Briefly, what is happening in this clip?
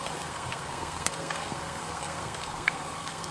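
Spinach pakoras frying in hot oil in a small pan: a steady sizzle with scattered small pops and crackles.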